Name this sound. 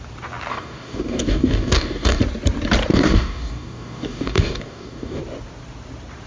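clicks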